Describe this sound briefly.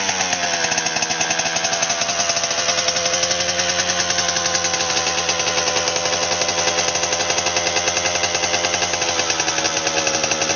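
1999 KTM 125 SX two-stroke single-cylinder engine, freshly rebuilt top and bottom end, being blipped on the throttle: it revs up and drops back about a dozen times in quick succession.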